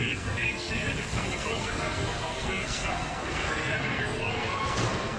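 Intamin steel roller coaster train rolling slowly on its track into the station at the end of the ride, a steady rumble of wheels on rail, with people's voices over it.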